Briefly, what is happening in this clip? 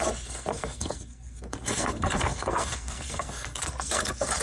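A glossy page being torn out of a paperback book along its binding: paper crackling and ripping in many short, irregular tears.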